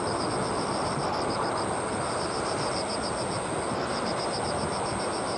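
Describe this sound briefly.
Insects chirping in the grass: a pulsing chirp repeating in short trains and a steady high whine, over a steady rushing background noise.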